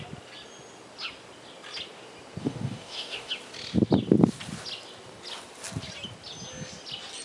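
Wild birds chirping, with short high calls scattered throughout. About four seconds in there is a brief louder, lower sound of several quick strokes.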